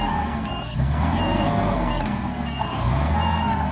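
Forklift engine revving up and down in three surges as the stuck machine tries to drive out of deep snow, with its backup alarm beeping steadily, a short high beep a little under twice a second.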